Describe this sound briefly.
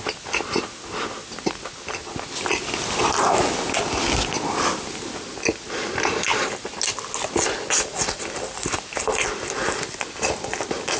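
Close-miked chewing of soft donuts, with many irregular sharp mouth clicks and smacks.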